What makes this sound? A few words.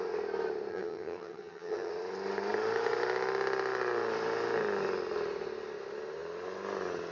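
car engine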